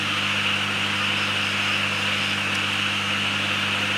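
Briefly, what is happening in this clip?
Steady electrical mains hum, low and even, with a hiss over it, from the homemade FM transmitter's powered setup.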